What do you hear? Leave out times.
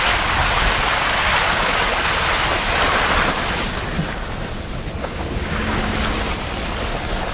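Wind buffeting the microphone.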